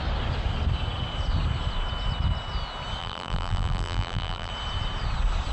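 Wind gusting on the microphone, with the thin steady whine of a small electric RC model autogyro's motor overhead that shifts pitch slightly a couple of times. Faint high bird chirps come and go in the middle.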